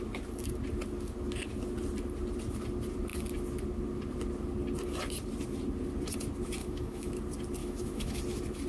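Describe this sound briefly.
Paper rustling and crinkling as hands handle a kraft paper envelope, paper inserts and a pile of die-cut paper stickers. Scattered small ticks and taps sound over a faint steady hum.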